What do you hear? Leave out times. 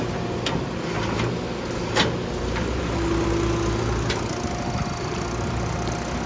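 JCB 3DX backhoe loader's diesel engine running steadily under load as the backhoe digs and dumps soil, with scattered clanks from the bucket and arm.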